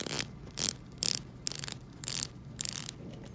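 The Seiko Prospex SLA035 dive watch's 120-click rotating bezel being turned by hand in about six short runs of fine, subtle clicks, roughly half a second apart. The clicks are crisp and well sprung, each detent distinct.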